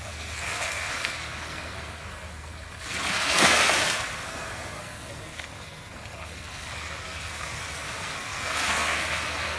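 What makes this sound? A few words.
sea waves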